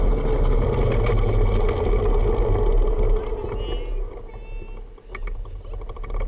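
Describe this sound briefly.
Electric trike riding over a wooden boardwalk: a steady rumble of the wheels on the planks and the running drive, shaken through the frame.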